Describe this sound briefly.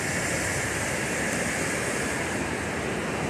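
Rushing water of a fast-flowing stream: a steady, even rush with no breaks.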